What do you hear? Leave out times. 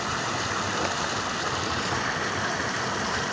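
Steady rain: an even hiss with no distinct events.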